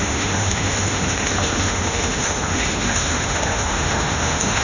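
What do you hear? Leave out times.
Steady rain falling on shrub leaves and lawn: an even hiss with a few sharper ticks of single drops.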